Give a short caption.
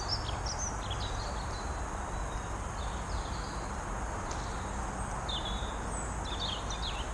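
Steady noise of distant motorway traffic.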